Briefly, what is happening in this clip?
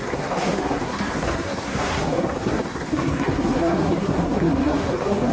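Helicopter flying close by.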